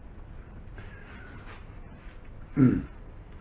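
Low, steady room noise, then near the end a man's single drawn-out word, "Well", falling in pitch.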